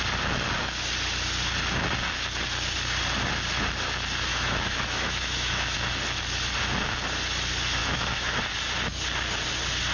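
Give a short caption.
Electric arc burning on the steel of a truck axle housing at its spring perch: a steady hiss over a low steady hum.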